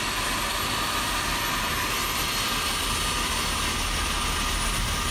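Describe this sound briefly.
Helicopter turbine engine starting up: a whine that rises steadily in pitch while growing much louder, over a rushing hiss that builds as the rotors begin to turn.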